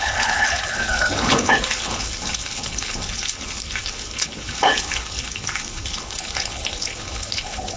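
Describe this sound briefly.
Pork adobo in a frying pan, the heat just turned off, still faintly sizzling in its oil while a metal utensil scrapes and stirs the pieces out into a glass bowl. A few sharp clinks of the utensil on the pan and bowl stand out.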